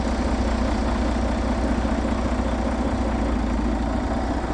Sound effects > Vehicles
final bus 22
Bus Sound captured on iphone 15 Pro.
bus, finland